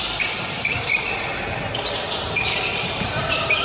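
Basketball court action: sneakers squeaking sharply and repeatedly on the court floor, with a basketball bouncing a few times.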